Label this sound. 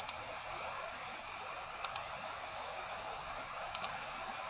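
computer mouse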